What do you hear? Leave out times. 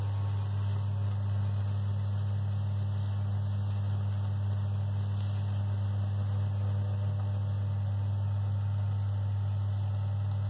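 Steady low machine-like hum with a constant hiss over it. The hiss fits the gravy simmering in the wok.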